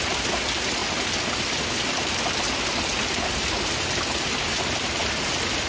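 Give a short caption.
Heavy rain falling steadily: an even hiss with a dense patter of drops.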